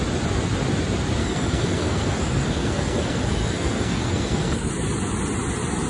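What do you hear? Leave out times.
Niagara Falls crashing onto boulders at its base: a loud, steady rush of falling water.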